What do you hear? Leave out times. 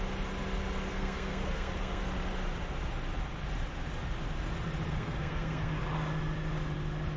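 Honda VF750F Interceptor's V4 engine running while riding, under steady wind noise on the helmet microphone.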